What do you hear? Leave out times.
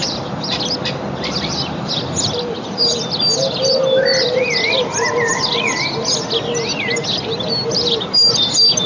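A chorus of many small birds chirping and trilling.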